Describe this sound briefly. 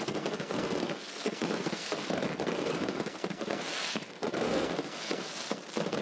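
Daytime fireworks barrage fired from several ground positions: a dense, rapid, continuous stream of launches and bangs. Later it breaks into more separate bangs with short gaps.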